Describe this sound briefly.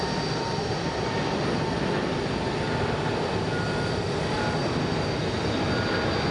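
Twin jet engines of a Boeing 777-200ER airliner at takeoff thrust, a loud steady roar as it lifts off.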